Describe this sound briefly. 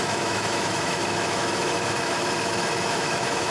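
Vertical milling machine running.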